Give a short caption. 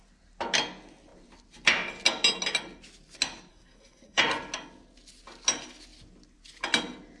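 Steel wrenches working on a hydraulic coupler fitting as a flat-face coupler is tightened: a run of separate metallic clinks and scrapes, a few ringing briefly early on.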